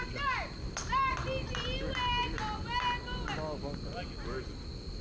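Young girls' high-pitched voices shouting and chanting a cheer, with a few sharp claps mixed in through the middle.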